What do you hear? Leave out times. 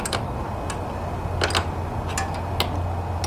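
Light, irregular metal clicks and ticks of a half-inch open-end wrench against the carburetor bowl fastener and fuel solenoid as it is fitted, turned and repositioned to loosen the bowl. The clicks come over a low steady hum.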